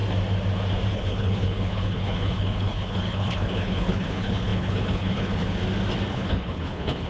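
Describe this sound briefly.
Class 42 Warship diesel-hydraulic D821's twin Maybach engines working hard as it hauls the train.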